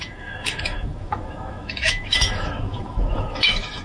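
Sharp metallic clicks and clinks as a Vespa PX cylinder barrel is worked down its studs over the piston, its rings pressed closed with a screwdriver; about half a dozen short clicks, the loudest near the end.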